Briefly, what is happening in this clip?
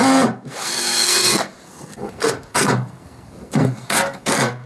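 A cordless drill boring a pilot hole into a veneered back panel.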